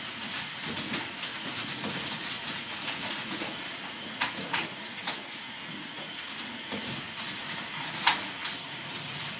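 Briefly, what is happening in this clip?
A large K'nex ball machine running: a steady clatter of its motor-driven lifts with plastic balls rolling and clicking along the plastic tracks, and many scattered sharp clicks and knocks.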